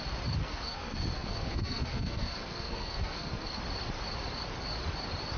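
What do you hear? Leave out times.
Shallow river rushing over stones as a steady wash of water, under a continuous high-pitched insect trill.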